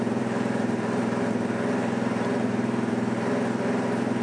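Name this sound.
motorcycle engine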